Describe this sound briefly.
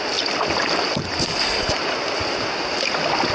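River water rushing and lapping against a kayak's hull, with scattered small splashes and drips.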